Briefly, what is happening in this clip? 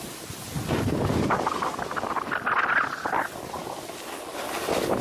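Snowboard running down a groomed piste, the board scraping over the snow in swelling and fading surges, mixed with wind noise on the microphone.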